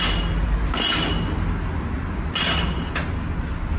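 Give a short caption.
Irregular metallic clanks and knocks, about eight in all, from heavy metal objects striking each other.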